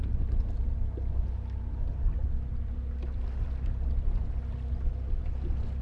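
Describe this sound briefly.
Water slapping against an aluminium open boat's hull and wind on the microphone, over a steady low hum, with scattered small knocks.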